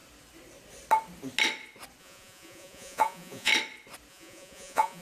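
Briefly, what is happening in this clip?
Sharp, briefly ringing clinks in pairs.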